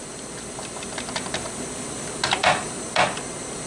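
Keys on a Commodore home computer's keyboard being pressed: a few light taps, then sharper keystrokes twice near the end.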